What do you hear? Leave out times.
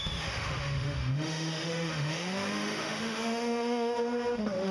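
Rally car engines.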